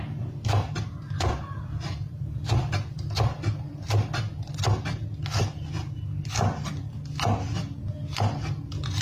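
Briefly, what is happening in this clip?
Chef's knife slicing long green chili peppers on an end-grain wooden cutting board.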